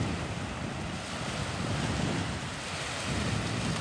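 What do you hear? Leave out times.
Shallow surf washing in and out at the shoreline, small waves breaking and running up the sand, with gusts of wind buffeting the microphone in repeated low rumbling surges.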